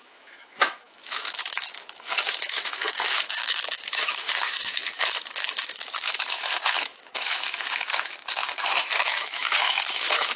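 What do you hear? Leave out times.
Foil trading-card pack wrapper being torn open and crinkled by hand.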